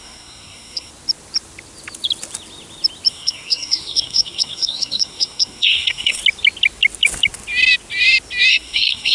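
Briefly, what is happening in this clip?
Bluethroat singing.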